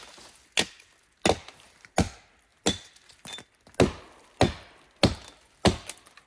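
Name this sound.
axe and saw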